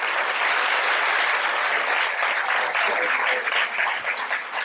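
Audience applauding: many hands clapping steadily, thinning out near the end.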